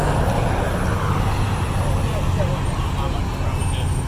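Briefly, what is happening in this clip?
Outdoor roadside ambience.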